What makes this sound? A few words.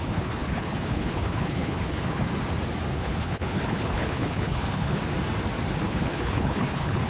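rushing water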